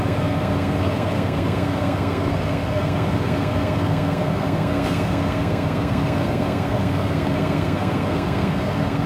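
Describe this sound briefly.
Scania OmniCity bus heard from inside the saloon on the move: a steady engine drone with road noise.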